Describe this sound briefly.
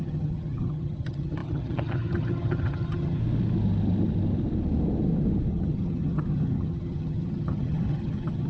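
Honda ADV 150 scooter's single-cylinder engine running on the move, its note shifting up and down with speed, under wind rumble on the microphone.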